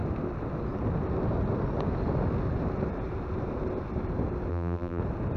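E-bike riding along a road: wind buffeting the handlebar microphone over a low rumble from the tyres, with a faint steady whine underneath.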